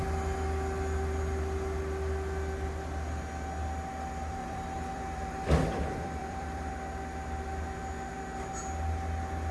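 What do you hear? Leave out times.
Mazak Quick Turn Nexus 250-II CNC lathe running with its spindle turning, a steady machine hum with a constant whine.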